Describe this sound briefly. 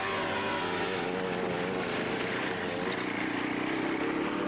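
Quad (ATV) engines running, their pitch wavering up and down as the riders work the throttle through the sand.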